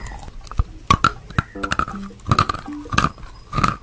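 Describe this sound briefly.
Close-miked ASMR biting and chewing of edible chalk sticks: a run of sharp, irregular crunches as the candy chalk is bitten and chewed.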